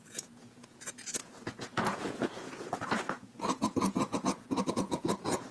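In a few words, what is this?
scissors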